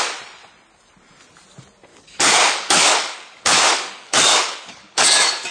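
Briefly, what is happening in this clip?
Rapid handgun gunfire during a practical-shooting stage.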